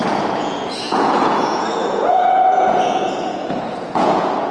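Padel ball struck by rackets and rebounding off the court walls: three sharp, echoing hits, one just after the start, one about a second in and one near the end, with a held voice-like tone in the middle.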